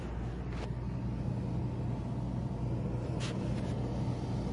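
RV rooftop air conditioner running, a steady low hum of its blower and compressor that gets a little fuller about half a second in, with a few faint clicks.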